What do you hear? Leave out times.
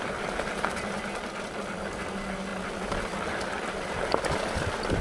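Hitway BK10S folding e-bike ridden down a rough, rocky off-road descent: tyres crunching over stones and the bike rattling and knocking over bumps.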